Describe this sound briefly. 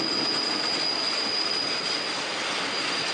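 Brakes of a slowing diesel passenger train squealing as the coaches roll into the platform, one steady high-pitched squeal held throughout over the rumble and hiss of the wheels on the rails.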